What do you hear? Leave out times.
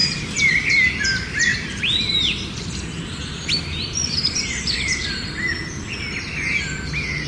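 Several small songbirds chirping and singing, with short calls and quick trills overlapping throughout, over a low steady rumble.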